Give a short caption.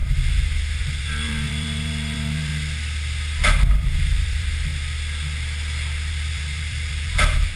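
Haas VF-3SS CNC vertical mill cutting aluminium with flood coolant: a steady low machine hum and the hiss of coolant spray, with a pitched cutting tone that comes and goes.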